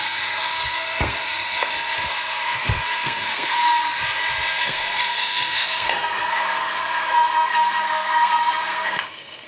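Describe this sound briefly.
A small electric motor runs steadily with an even whine.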